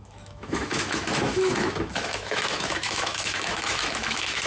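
Thin plastic bag crinkling and rustling as it is handled and opened, starting about a second in as a dense, irregular crackle.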